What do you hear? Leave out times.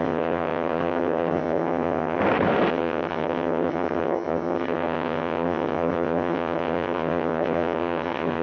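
Many fireworks and firecrackers going off all around at a distance: a dense, unbroken crackle of bangs and pops, with no single blast standing far above the rest.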